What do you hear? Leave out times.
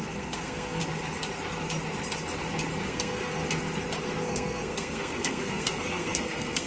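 Stanko 7A420 vertical slotting machine running its table power feed at the minimum feed rate.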